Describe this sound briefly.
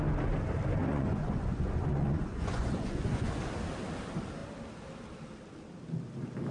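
Thunderstorm ambience.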